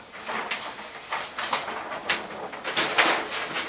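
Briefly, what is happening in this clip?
A large flip-chart paper sheet being lifted and folded back over the top of the pad: repeated crinkling and rustling of paper.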